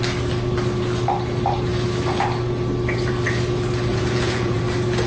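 Frozen strawberries shaken out of a bag and dropping into a blender cup, giving scattered soft knocks and bag rustle, over a steady low hum.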